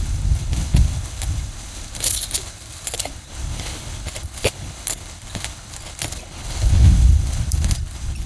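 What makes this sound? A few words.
wind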